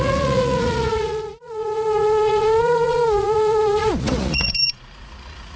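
iFlight Chimera 7 FPV quadcopter's motors and propellers giving a steady whine that wavers slightly in pitch with the throttle, with a brief gap about one and a half seconds in. Near four seconds the whine falls sharply in pitch and stops as the motors spin down after landing, followed by a few short high beeps.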